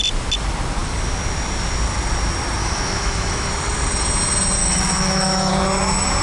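Quadcopter's electric motors and propellers buzzing with a high whine. The buzz swells to its loudest about five and a half seconds in as the craft flies low past, then fades. Near the start there is a quick run of short beeps.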